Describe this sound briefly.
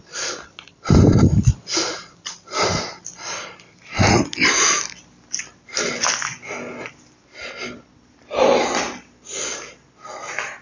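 A man breathing hard close to the microphone, a quick run of breaths in and out, out of breath from climbing a long flight of steps.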